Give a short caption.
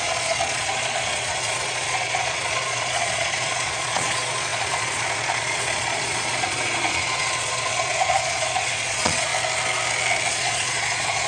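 1968 Ideal Motorific Boaterific toy outboard motor running steadily, its small electric motor whirring as the boat moves through bathtub water.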